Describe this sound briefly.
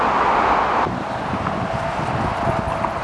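Steady road traffic: a continuous rushing with a faint steady hum underneath.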